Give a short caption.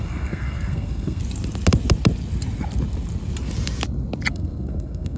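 Wood fire burning under cast-iron Dutch ovens.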